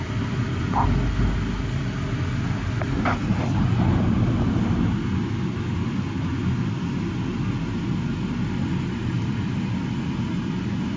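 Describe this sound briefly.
Car cabin noise while driving: a steady low rumble of engine and tyres, heard from inside the car.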